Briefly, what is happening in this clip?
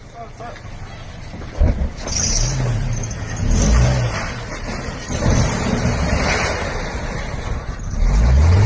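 A Toyota Yaris hatchback's engine revving in repeated rises and falls as it drives off.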